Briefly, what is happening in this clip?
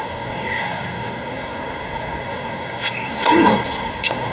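A tennis serve struck with an old ProKennex Black Ace racket.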